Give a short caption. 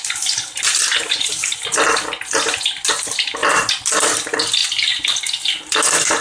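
Perforated metal skimmer stirring wet small shrimp in a plastic colander, mixing in salt and MSG: irregular bursts of wet rustling and scraping.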